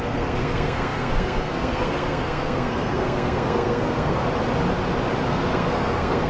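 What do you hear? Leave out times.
Jet airliner engines running loud and steady: an even rushing noise with a steady low hum through it.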